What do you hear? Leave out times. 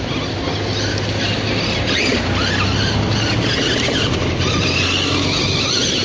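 Redcat Terremoto V2 RC monster truck running on its Turnigy XK-4074 2000KV brushless motor at low speed, the motor's high whine rising and falling in pitch with the throttle as the truck crawls along and over a concrete kerb.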